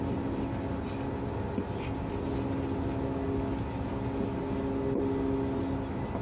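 A steady machine hum, with three sharp clicks, the loudest about four and a half seconds in.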